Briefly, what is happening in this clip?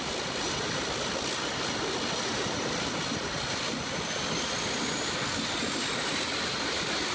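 ATR 72 turboprop engines running on the ground: a loud, steady turbine whine over the propellers' noise.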